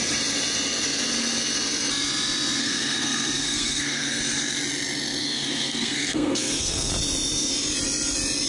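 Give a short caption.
Steel machete blade ground against a spinning shaft-mounted grinding wheel: a harsh grinding hiss over a steady low hum from the machine. It comes in several short stretches that cut off and restart abruptly.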